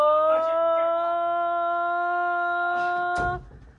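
A person's long, held "Ohhh" exclamation, sliding up in pitch at the start and then sustained on one note for about three and a half seconds. A single thump sounds just before the call stops near the end.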